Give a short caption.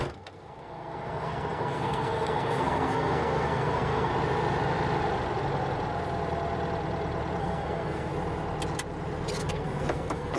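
1956 Volkswagen Beetle's 40 hp 1200cc air-cooled flat-four engine running as the car is driven, heard from inside the cabin.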